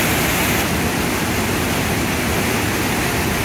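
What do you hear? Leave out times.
Trümmelbach Falls, glacier-fed waterfalls plunging through a narrow rock gorge: a loud, steady roar of crashing water.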